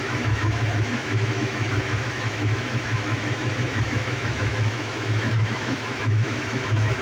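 Steady low mechanical hum with a hiss behind it, wavering in loudness.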